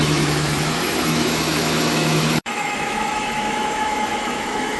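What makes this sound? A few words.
carpet cleaning machine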